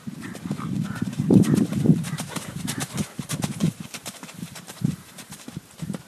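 Hoofbeats of a ridden Thoroughbred horse on dirt arena footing: a run of low, dull thuds, loudest as the horse passes close and growing fainter as it moves away.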